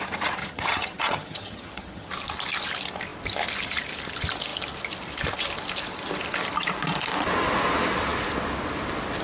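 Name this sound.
ultrasonic cleaner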